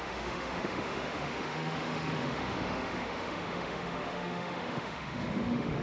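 Wind buffeting a handheld phone's microphone, a steady rumbling hiss, with a faint low hum underneath.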